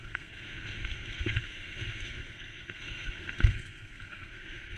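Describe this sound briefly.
Mountain bike riding fast down a rough, muddy woodland track: a constant rattling rumble with wind on the microphone, broken by sharp knocks as the bike hits bumps and drops.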